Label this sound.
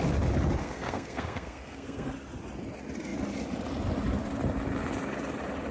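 helicopter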